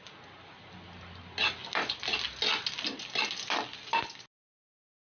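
Ginger slices sizzling in hot oil in a metal frying pan. From about one and a half seconds in, a metal spoon stirs and scrapes them against the pan in a quick run of strokes. The sound then cuts off suddenly.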